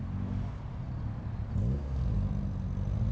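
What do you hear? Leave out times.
Classic Mini's four-cylinder engine pulling away and driving past, its pitch stepping up and down.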